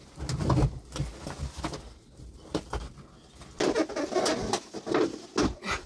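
Loose rocks and dry soil being scooped and shifted by hand: irregular scraping and clattering, with two sharper knocks of stone on stone about three and a half and five and a half seconds in.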